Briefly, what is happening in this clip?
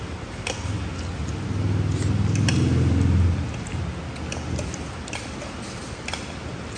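Busy eatery ambience.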